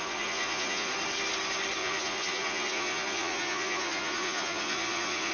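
Motor-driven pipe-cleaning cable running steadily, with a continuous hum that dips slightly in pitch about two and a half seconds in, over a dense rasping noise.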